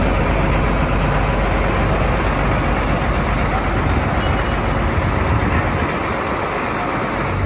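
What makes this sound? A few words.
bus engine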